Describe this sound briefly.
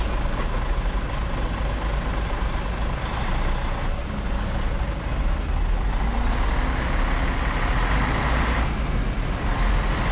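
City road traffic heard from a camera on the outside of a moving car: a steady rush of tyre and traffic noise over a heavy low rumble of wind on the microphone, with the hum of passing engines, one rising slowly.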